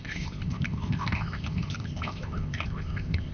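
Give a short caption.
Water dripping and splashing: many small irregular drips over a steady low rumble.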